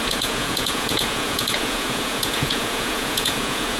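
Computer mouse button clicking, about half a dozen short press-and-release double clicks at irregular intervals, as points are set one by one with Photoshop's polygon lasso tool, over a steady faint hiss.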